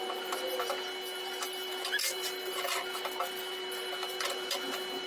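Knife work on carrot and cucumber: irregular sharp clicks and taps of a kitchen knife and cut pieces against a plate, the loudest a little past two seconds in, over a steady hum.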